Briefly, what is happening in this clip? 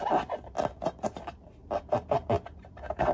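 Hands rubbing and squeezing filled latex balloons.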